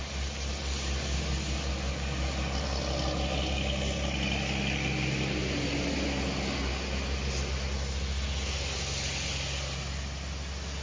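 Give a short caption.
Diesel engines of heavily loaded trucks crawling slowly uphill, a steady low drone, over the hiss of heavy rain and tyres on the wet road.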